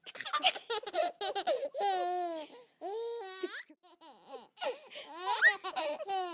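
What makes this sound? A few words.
baby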